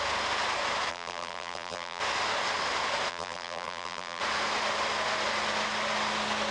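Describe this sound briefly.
Diesel railcar's engine running steadily at the platform, with a continuous low hum.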